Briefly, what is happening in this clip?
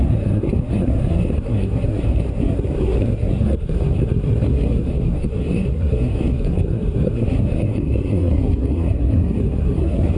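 Yamaha XJR motorcycle riding along with its air-cooled inline-four engine running steadily, mixed with the steady rush of wind buffeting the on-board microphone.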